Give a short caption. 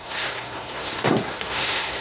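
A hand rummaging through dry leaves and dirt on the ground.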